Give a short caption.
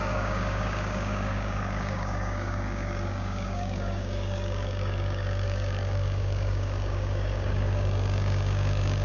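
Diesel tractor engine working under load, pulling an 18-plate disc harrow through the soil.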